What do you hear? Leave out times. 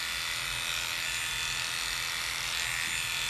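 Electric dog grooming clippers running with a steady motor buzz as the blade clips a Havanese's coat short down the shoulder.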